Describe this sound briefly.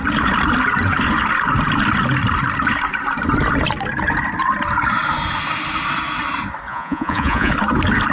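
Scuba diver breathing through a regulator underwater.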